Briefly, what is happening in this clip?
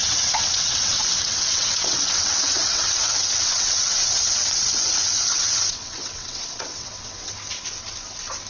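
Ground spices and ginger paste sizzling in hot foaming butter in a non-stick kadai, with a few light stirring clicks.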